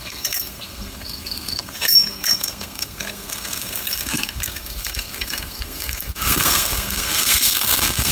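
Steel saw chain links clinking and rattling as the chain is worked around a chainsaw guide bar, with one sharp metallic clink about two seconds in. A louder rustle of handling follows for about two seconds near the end.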